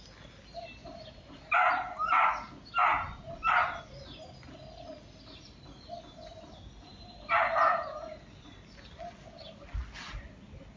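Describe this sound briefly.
A dog barking in short bouts.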